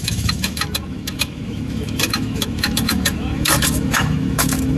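Fiat 480 tractor differential turning in its open housing: irregular metallic clicks and clinks of the gears and parts over a low steady hum, the two loudest clinks about four seconds in.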